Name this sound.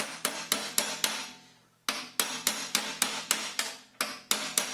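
ratchet wrench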